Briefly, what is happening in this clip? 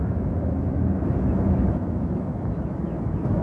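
Steady low rumble of wind buffeting a phone microphone at the water's edge.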